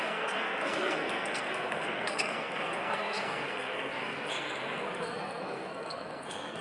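Table tennis hall with several tables in play: a steady din of the hall, with celluloid ping-pong balls clicking sharply off bats and tables at irregular moments.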